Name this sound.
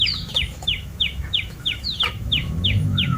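bird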